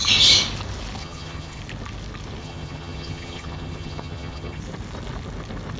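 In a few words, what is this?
water splash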